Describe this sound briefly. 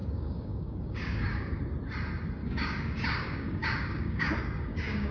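Crow-family birds cawing: a few separate short calls.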